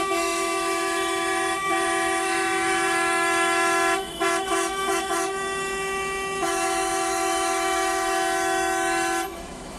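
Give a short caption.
Bus horns held in long, steady blasts, several sounding together, as a convoy of coaches honks in protest.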